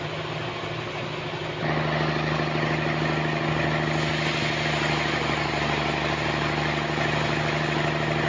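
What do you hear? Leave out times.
Band sawmill machinery running with a steady mechanical hum.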